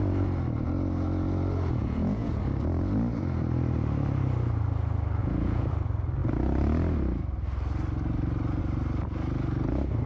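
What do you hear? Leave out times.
Sport quad (ATV) engine running hard over a dirt track, its pitch rising and falling again and again as the rider works the throttle, heard from the rider's seat.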